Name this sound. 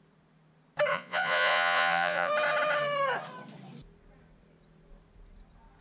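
rooster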